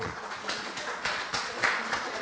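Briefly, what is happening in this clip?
A small audience clapping: a dense, irregular patter of hand claps.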